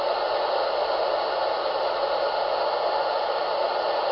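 Steady hiss from the MTH R26 model subway car's onboard sound system as the car stands still.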